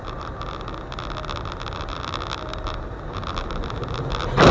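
Steady road and engine noise inside a car on a wet, snowy road, then one loud crash of a collision near the end.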